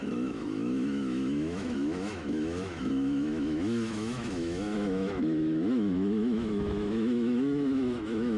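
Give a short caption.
Dirt bike engine revving up and down as it is ridden.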